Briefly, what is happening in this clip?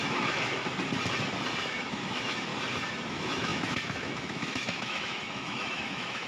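Express train passing at speed close by.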